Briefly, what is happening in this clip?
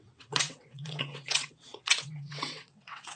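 Close-miked eating: wet chewing and lip-smacking of baked sea bass and rice, many quick irregular smacks and clicks.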